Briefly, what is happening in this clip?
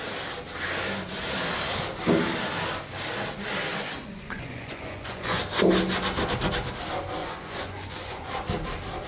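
Cloth rag rubbed back and forth over a ribbed steel truck running board, wiping on boiled linseed oil, with a steady scrubbing swish.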